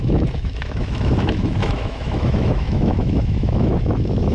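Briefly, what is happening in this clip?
Wind buffeting the camera microphone, over the rumble of a Yeti SB5 mountain bike's tyres on a dirt trail with frequent small rattles and knocks from the bike.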